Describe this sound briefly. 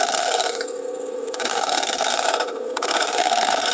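Wire-feed (MIG) welder arc crackling.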